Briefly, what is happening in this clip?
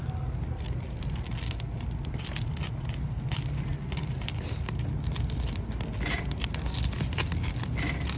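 Wood fire crackling under a grill grate.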